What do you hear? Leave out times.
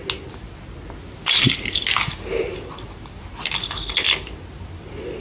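Handling noise from a handheld phone: a few faint clicks.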